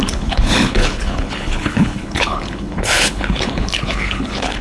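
Eating sounds: irregular chewing and mouth smacking, with short wet clicks as fingers work rice and chicken curry on steel plates.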